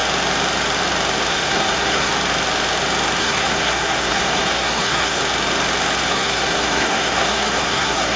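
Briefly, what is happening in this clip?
16mm film projector running: a steady mechanical whir and clatter that holds unchanged throughout.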